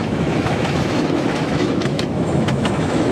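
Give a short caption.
Narrow-gauge steam locomotive, the 1945 Franco-Belge 0-4-0 tank engine, hauling a train past at close range.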